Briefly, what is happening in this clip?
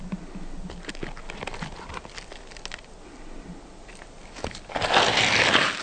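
A gloved hand scraping dry pine needles and debris off gritty asphalt roof shingles. Faint crackles come first.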